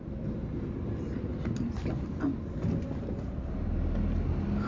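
A bus running, its engine and road noise giving a steady rumble that grows heavier near the end, with a few brief knocks and rattles over it.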